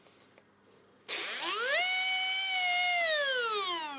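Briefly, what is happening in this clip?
Small 5-volt brushed DC can motor whining as it spins, first in a string of short bursts.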